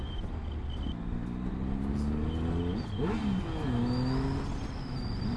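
Triumph Speed Triple's three-cylinder engine pulling up through the gears. The pitch climbs, drops at a gear change a little after two and a half seconds in, then runs steadier as the bike cruises.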